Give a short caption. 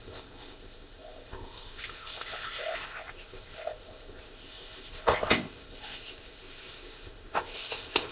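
A metal spatula stirs and scrapes dry moong dal around an iron kadai as it roasts, a dense rapid scratching with clinks of metal on metal.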